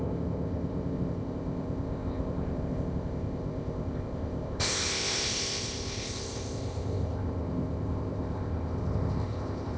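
HO scale model locomotive running with a steady hum made of many even tones. About four and a half seconds in, a sudden loud hiss starts and fades away over the next two to three seconds.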